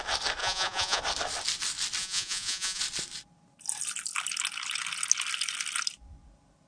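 A brush scrubbing foamy soap inside a plastic container in quick, rapid strokes. After a short pause, tap water runs into the container and splashes into a stainless steel sink for about two seconds.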